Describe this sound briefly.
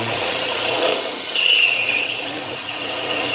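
Enshu 609DD-1 CNC machining center milling a metal block.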